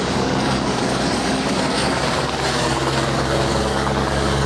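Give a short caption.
Helicopter flying overhead, its rotor thrum steady and loud. It swells, eases off a little.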